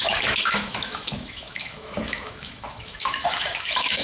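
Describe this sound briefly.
Bath water sloshing and splashing in irregular surges as someone in a bathtub moves their legs, wearing sneakers and joggers, with a few dull knocks in between.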